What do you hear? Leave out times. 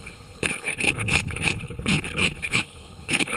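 Barnacle growth being scraped off a boat's keel underwater, in rapid rasping strokes.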